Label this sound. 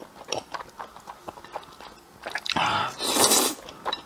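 slurping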